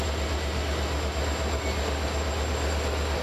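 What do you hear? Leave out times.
LDH1250 diesel-hydraulic shunting locomotive and passenger coaches rolling slowly past, with the engine's steady low rumble.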